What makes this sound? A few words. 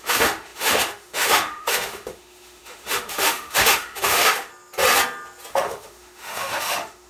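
scraper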